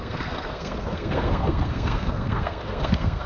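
Wind rumbling on the microphone over the wash of water around a sit-on-top kayak as it is paddled.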